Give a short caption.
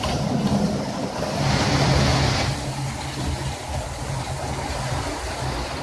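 Model trains running on a layout.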